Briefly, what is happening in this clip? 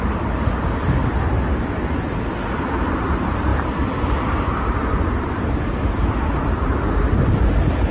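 Wind buffeting the microphone over a steady background rumble.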